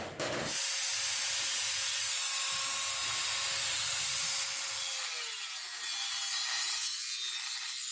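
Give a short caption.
Electric angle grinder cutting into a metal exhaust pipe, a loud harsh hiss over the motor's whine.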